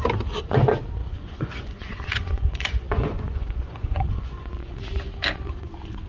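Scattered clicks and knocks of plastic motor-oil bottles being handled and tipped into a funnel over the engine bay during an oil refill, over a low steady rumble.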